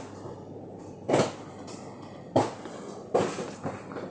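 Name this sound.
handling noise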